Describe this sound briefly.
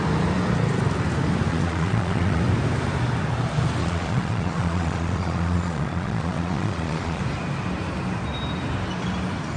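Steady city road traffic: a continuous low rumble of cars passing on the busy roads below.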